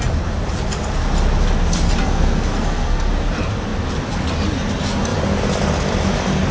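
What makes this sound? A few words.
road traffic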